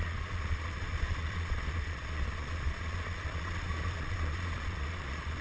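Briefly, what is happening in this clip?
Suzuki Burgman 400 maxi-scooter on the move: a steady rush of wind over the microphone mixed with engine and tyre noise.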